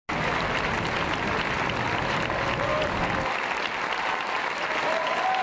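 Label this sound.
audience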